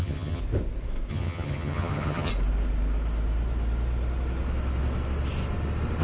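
Truck's diesel engine running steadily under the cab as the truck drives along, with road and cab noise, a single knock about a second in and a brief hiss near the end.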